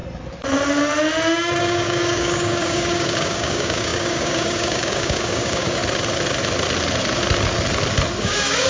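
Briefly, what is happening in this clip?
Drag racing car engines at full throttle.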